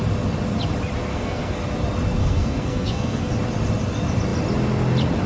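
Steady low outdoor rumble, like distant traffic, with three faint short falling high chirps about two seconds apart and a faint quick high ticking series midway.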